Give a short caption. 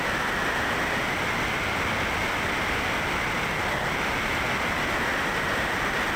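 Steady rush of airflow over a small tail-mounted camera, mixed with the Van's RV-8's engine and propeller on landing approach.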